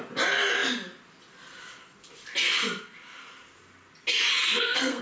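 A woman coughing three times to clear phlegm caught in her throat, which has left her voice hoarse.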